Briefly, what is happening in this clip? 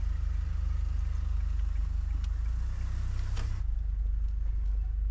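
Camper van engine and road noise heard from inside the cab as it drives slowly, a steady low rumble.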